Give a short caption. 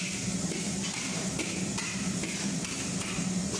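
Metal cooking utensils clanking and scraping repeatedly, as in stir-frying in a wok, over a steady low hum.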